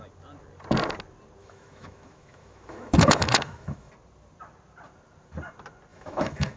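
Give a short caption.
Knocks and thuds of a dirt bike being shifted about on a wooden truck-bed floor, in separate clusters.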